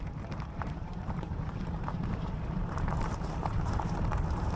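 Fat e-bike tyres rolling over a loose gravel track, with scattered sharp clicks of stones under the wheels and a low wind rumble on the microphone. It grows louder about three seconds in.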